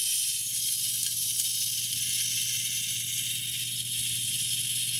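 Small electric motor of a model ship's anchor winch running with a steady low hum, reeling in the anchor chain, over a constant hiss.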